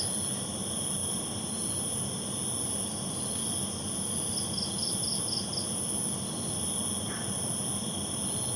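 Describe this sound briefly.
Night insect chorus with crickets: a steady, high-pitched trill.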